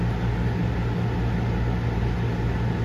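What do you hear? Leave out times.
Steady low machine hum with a faint hiss, unchanging throughout.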